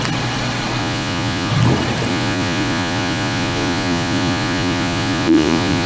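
Underwater ambient noise picked up by a hydrophone: a steady watery hiss over a low steady hum, with one sharp knock about five and a half seconds in.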